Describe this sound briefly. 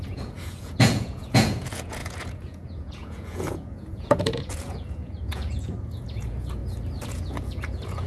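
Close-up eating sounds: chewing and handling a plastic bag of chicken and rice, with sharp, short clicks and taps at irregular moments over a low steady rumble.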